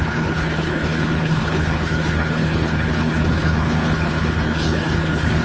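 Steady mechanical hum and hiss with a constant low drone and a thin, unchanging high whine, like fans or electrical equipment running.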